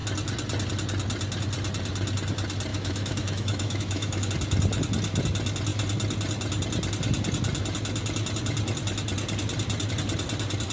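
Tractor diesel engine running steadily with an even low hum.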